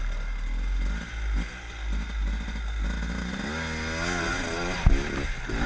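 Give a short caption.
Enduro dirt bike engine heard from on board, revving up and down as it climbs a rocky trail, over a deep rumble and knocks from the ride.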